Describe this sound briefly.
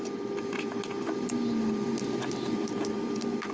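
Light, sharp clicks and taps of hard plastic being handled, a 3D-printed iris valve and a plastic glue bottle.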